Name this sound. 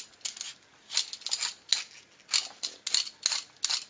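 vegetable peeler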